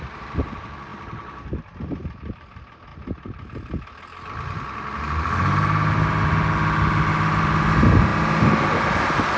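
1972 GMC Napco K5500's naturally aspirated 478 cubic inch Toroflow V6 diesel pulling the truck along a gravel road. It is quieter at first and grows much louder from about four seconds in as the truck comes close.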